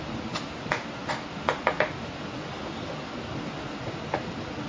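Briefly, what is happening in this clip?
Kitchen work clatter.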